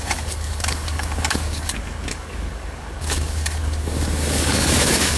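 Rustling and scattered light taps inside a small tent, over a low steady hum. The rustling grows from about three seconds in and is loudest near five seconds.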